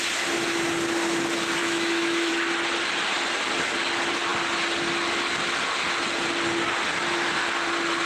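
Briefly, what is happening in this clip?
Car wash machinery running steadily: a constant motor whine over an even hiss.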